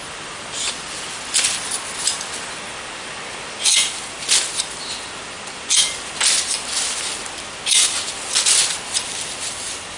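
Metal palette knife working thick acrylic paint: a series of short scraping strokes, with three sharper clicks about two seconds apart.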